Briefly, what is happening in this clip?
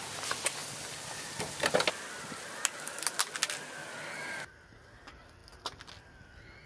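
Clicks and scrapes of a mobile phone being handled and set down on gravel.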